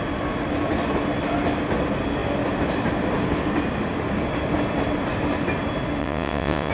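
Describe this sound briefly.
A string of Eaos open freight wagons rolling past: a steady rumble of steel wheels on rail with clicks over the rail joints.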